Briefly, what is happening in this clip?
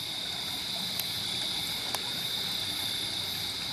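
Creek water running steadily over a rocky bed, with a steady high-pitched insect chorus over it.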